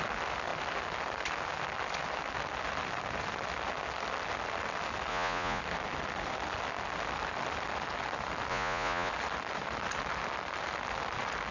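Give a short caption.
Heavy rain falling steadily, an even dense hiss of drops.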